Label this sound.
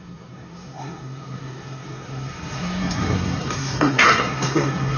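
glass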